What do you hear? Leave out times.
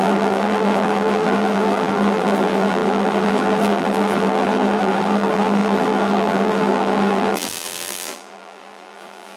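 MIG welder laying tack welds on a sheet-steel fan shroud.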